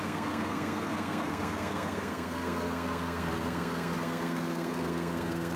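Briggs & Stratton single-cylinder overhead-valve four-stroke engine of a Hayter Ranger 53 rotary lawnmower running steadily. It is being run to burn off the fuel left in the carburettor before storage.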